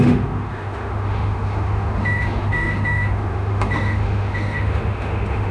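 Kenwood convection microwave's door shut with a loud knock, then the oven's control panel beeping five short times at one pitch, with a click, as the cooking mode and timer are set.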